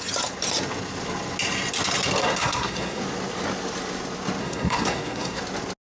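A metal canning lid clinks onto a glass jar and the screw band is twisted down onto the threads, giving a run of sharp clinks and a short rasping of metal on glass, with one more clink a few seconds later as the sealed jar is set down.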